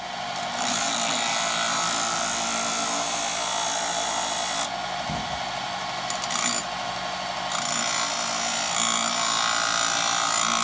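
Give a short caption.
Bench belt-and-disc sander grinding a steel railroad-spike knife blank against the sanding disc: a loud, steady, harsh grinding noise over the machine's hum.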